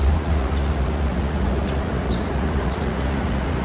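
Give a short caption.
Urban street background noise.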